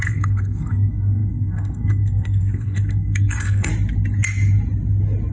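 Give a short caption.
A 1963 Zippo slim lighter being handled, giving about six sharp metallic clicks and clinks as the insert goes in and out of the chrome case and the hinged lid is closed.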